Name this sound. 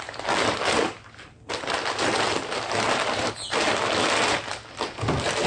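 packaging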